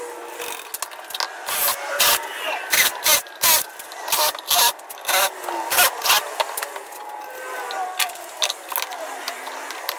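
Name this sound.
workshop handling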